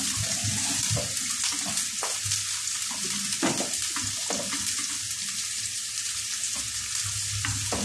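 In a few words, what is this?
frying oil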